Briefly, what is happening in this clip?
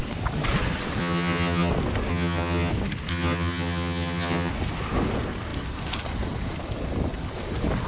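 Wind buffeting an action camera's microphone on a mountain bike descending a dirt singletrack, a rumbling rush with the tyres running over dirt and short knocks from the bike over bumps.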